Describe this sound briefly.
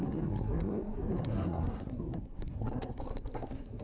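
Mountain bike riding over a bumpy dirt forest trail, heard through a camera clamped to the handlebars: a dense low rumble of vibration with frequent small knocks and rattles from the terrain, and wind buffeting the microphone.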